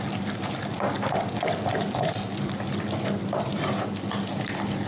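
Wooden spoon stirring a raw egg into thick choux pastry dough in a pot: irregular wet squelching with light clicks.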